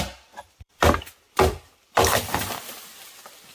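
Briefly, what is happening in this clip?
A blade chopping bamboo.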